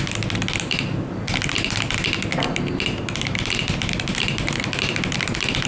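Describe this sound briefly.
Fast, continuous typing on a mechanical keyboard fitted with Zuoce Pink Purple White linear switches in stock form (long-pole POM stems, factory lubed), with a few brief pauses.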